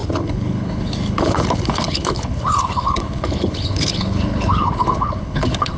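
Dry sticks and split bamboo knocking, clicking and rustling against each other and the rim of a clay charcoal stove as they are fed into a small wood fire. There is a cluster of sharper clicks a little over a second in.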